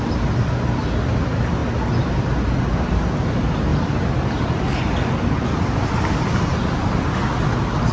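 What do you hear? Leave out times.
Steady low rumble of city vehicle noise.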